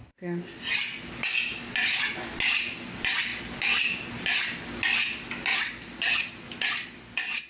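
A kitchen knife being honed on a steel rod: about a dozen quick metal-on-metal scraping strokes, a little under two a second, each opening with a sharp click.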